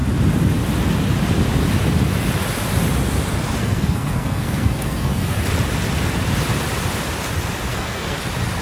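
Small ocean waves washing in the shallows, with wind rumbling on the microphone; the sound eases a little toward the end.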